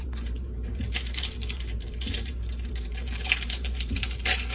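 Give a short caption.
Trading cards and their paper pack wrapper being handled by hand: a string of short rustles, slides and crinkles.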